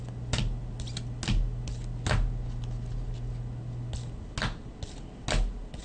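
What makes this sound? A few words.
card holders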